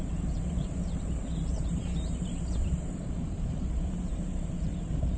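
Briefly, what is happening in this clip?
A steady low rumble of outdoor noise, with a few faint high chirps early on.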